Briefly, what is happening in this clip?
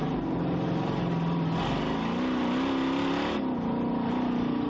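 Race Jeep's 560-horsepower engine running through Dynomax Race Bullet mufflers, heard on board, its pitch rising and falling again and again as the throttle is worked around the dirt course.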